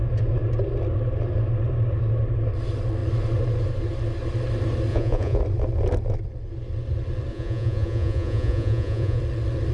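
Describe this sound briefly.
Steady low wind rumble and tyre noise from a road bike rolling along a paved path, picked up by a camera on the handlebars.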